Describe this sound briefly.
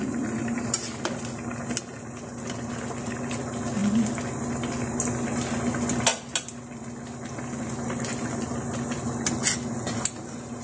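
Metal tongs clinking against a pot, about seven sharp clicks, while stew bubbles in the pot, over a steady low hum.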